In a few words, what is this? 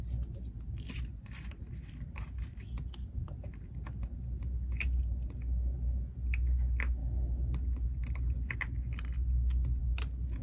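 machine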